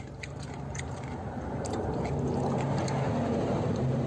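Chewing with small wet mouth clicks, over a low steady hum that slowly grows louder.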